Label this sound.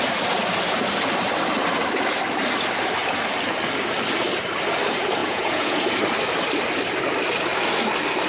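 creek water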